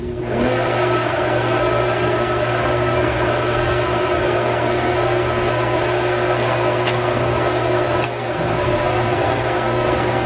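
Fan of a soldering and hot-air rework station switching on about half a second in, then running steadily: an even blowing hiss with a low hum under it, dipping briefly near the end.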